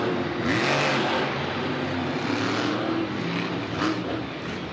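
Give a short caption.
Monster truck's supercharged V8 revving hard in repeated throttle bursts as the truck wheelies across the dirt arena floor.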